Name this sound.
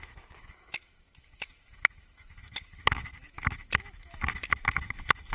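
footsteps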